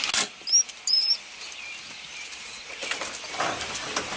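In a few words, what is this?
airsoft gun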